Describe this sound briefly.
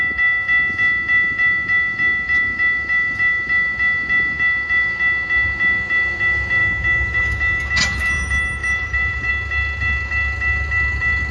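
Railway crossing-signal bell ringing in a quick, even rhythm.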